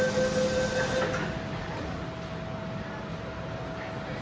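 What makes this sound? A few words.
train door alarm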